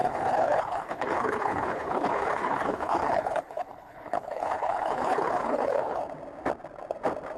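Hot Wheels Sizzlers toy cars running on plastic track: the whir of their small electric motors and the rattle of their wheels on the track, swelling and fading, with several sharp clicks and knocks.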